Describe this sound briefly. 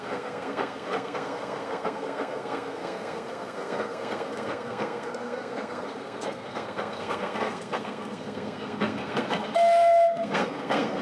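Electric double-deck tram running along its track and passing close by: motor whine and wheels on the rails, loudest as it goes past.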